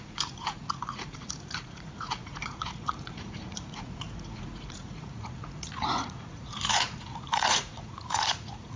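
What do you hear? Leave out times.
Close-miked crunchy chewing and biting of cauliflower florets.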